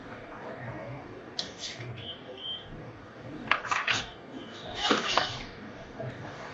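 Paper pages of a printed book being handled and turned: a few short rustles and crinkles, the longest and loudest about five seconds in.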